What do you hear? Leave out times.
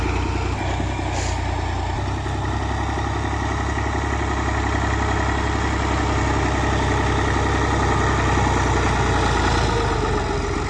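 Fiat 480 tractor's three-cylinder diesel engine running steadily while the tractor pushes soil with its front blade.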